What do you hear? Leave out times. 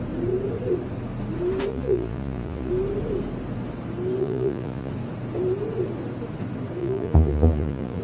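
Black fancy pigeons cooing during a strutting, crop-puffed display.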